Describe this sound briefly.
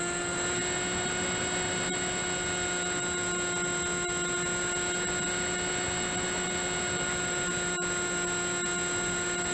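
Electric motor and propeller of an FMS Red Dragonfly RC plane in flight, heard from a camera mounted on the plane: a steady whine over rushing air.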